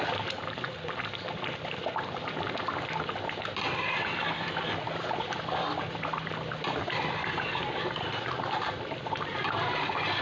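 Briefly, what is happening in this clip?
Thick coconut-milk spice sauce bubbling and spluttering in a metal wok as it simmers down to thicken, with a few scrapes and taps of a spoon stirring through it.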